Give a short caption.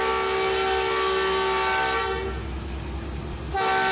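Air horn of a Pakistan Railways ZCU-30 diesel-electric locomotive sounding a long blast of several steady tones.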